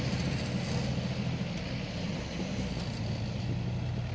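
Tractor diesel engine running steadily at idle, with an even firing beat.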